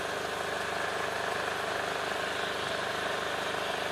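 A sailing yacht's motor running steadily at constant speed, driving the boat upstream against the river current.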